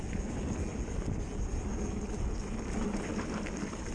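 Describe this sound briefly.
Mountain bike rolling along a dirt trail: steady tyre rumble mixed with wind buffeting on the microphone, with a few faint clicks.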